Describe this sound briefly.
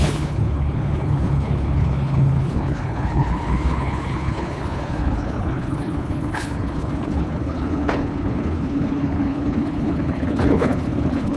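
Mack LEU garbage truck with a McNeilus carry can.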